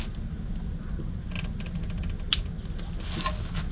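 Handling noises from gloved hands and sleeves working around the engine's plastic cooling fan: brief rustles, a run of small clicks about one and a half seconds in and one sharp tick about two and a half seconds in, over a low steady rumble.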